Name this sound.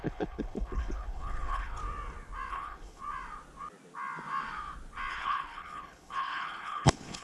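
crow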